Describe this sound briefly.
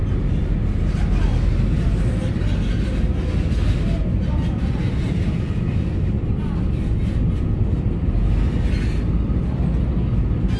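Steady, loud low rumble of a heavy-haul truck towing a multi-axle lowbed trailer loaded with a coal rail wagon as it rolls past over the ferry's steel ramp.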